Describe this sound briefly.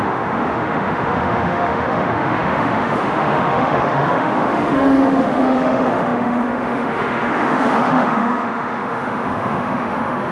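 A fire engine's engine runs steadily.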